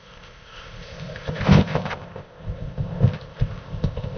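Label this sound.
wind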